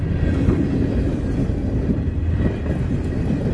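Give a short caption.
Freight train's loaded flatcars rolling steadily past, with a continuous rumble and the wheels clicking over rail joints.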